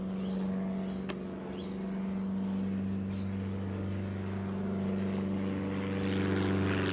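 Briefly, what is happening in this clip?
Propeller aeroplane flying over.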